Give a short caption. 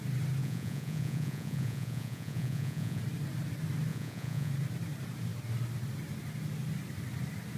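A steady low hum throughout, with light rustling of a stiff brocade fabric being shifted and smoothed by hand.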